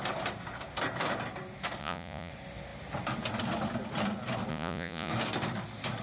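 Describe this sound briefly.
Kobelco hydraulic excavator's diesel engine working under load.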